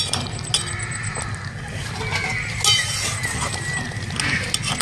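A metal spatula knocking and scraping against a metal kadai while mustard sauce is spread over pieces of hilsa fish: a few sharp clinks, the loudest about three seconds in and a quick cluster near the end.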